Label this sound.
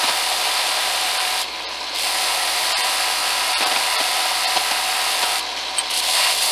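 belt sander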